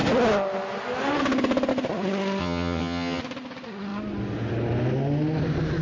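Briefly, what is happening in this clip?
2015 World Rally Cars, with 1.6-litre turbocharged four-cylinder engines, passing flat out on gravel stages one after another. Each engine revs hard, its pitch climbing and dropping again and again with the gear changes.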